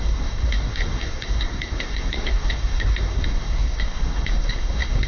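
Typing on an Apple iPad's on-screen keyboard: a quick run of short, light key clicks, several a second, with a brief pause about three and a half seconds in.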